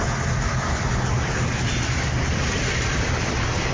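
Bus engine running steadily, a continuous low rumble with no break.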